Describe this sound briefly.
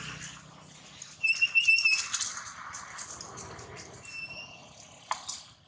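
Rustling and scuffling in dry leaf litter.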